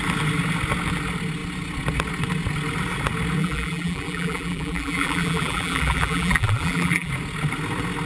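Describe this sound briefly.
Land Rover Defender 90's engine running steadily at low speed as it drives through shallow river water and out onto a stony riverbed, picked up by a GoPro mounted low on the body.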